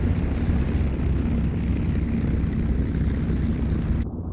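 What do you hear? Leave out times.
Single piston-engined propeller fighter in flight, its engine and propeller making a steady, even drone.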